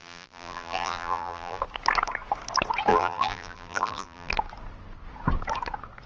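Water sloshing and gurgling around a spearfisher diving down from the surface, heard underwater: an irregular run of bubbly gurgles and sharp clicks starts about half a second in and dies down to a steady hiss near the end.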